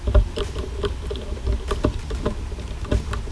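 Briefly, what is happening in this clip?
Irregular small clicks, scrapes and knocks of a screwdriver undoing the corner screws of an Intel NUC mini PC's bottom plate and the metal-and-plastic plate being worked loose.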